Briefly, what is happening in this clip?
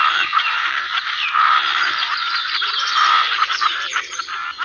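A chorus of frogs croaking in fast, dense runs of pulses at a pond.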